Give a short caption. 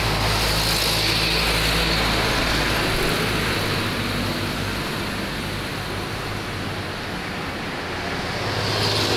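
City road traffic heard from the roadside: a steady wash of engine and tyre noise.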